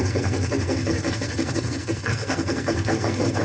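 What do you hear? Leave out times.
Oil pastel crayon scratching back and forth on a paper drawing sheet in quick, steady colouring strokes.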